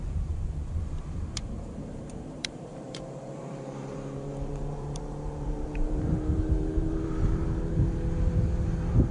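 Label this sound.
engine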